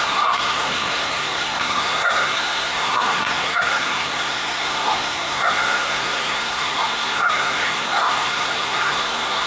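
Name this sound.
bird flock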